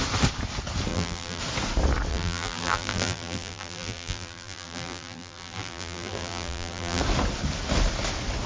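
Steady rushing noise with scattered knocks and rustles, and wind on the microphone.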